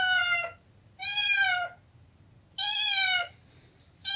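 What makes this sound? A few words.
cat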